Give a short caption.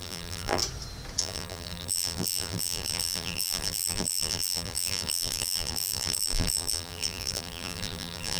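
Hand tools working on the engine torque strut bolts: a few sharp metal clinks.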